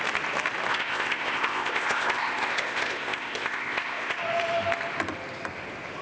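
Crowd of spectators clapping in a sports hall, with a faint held tone entering about four seconds in.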